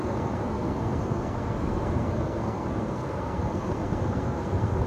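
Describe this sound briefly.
Steady road and tyre noise and engine drone of a 2010 Toyota Camry LE (2.5-litre inline-four) cruising at an even speed, heard from inside the cabin as a low, unchanging rumble.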